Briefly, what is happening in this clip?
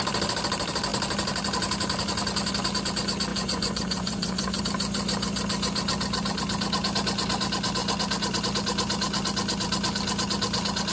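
Toy stationary steam engine running steadily, beating fast and evenly over a steady low hum, with its belts and line shaft turning small model workshop machines.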